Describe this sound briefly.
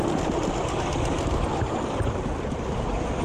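Miniature steam train running along its track: a steady rumble and clatter of wheels on rail.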